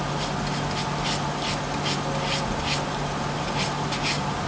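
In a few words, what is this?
paintbrush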